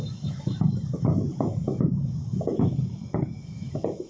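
Aerial firework shells bursting in quick succession, a rapid string of low booms about three a second, each trailing off in a short rumble.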